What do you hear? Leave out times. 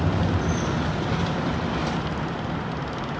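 Mine train roller coaster rumbling and clattering along its steel track.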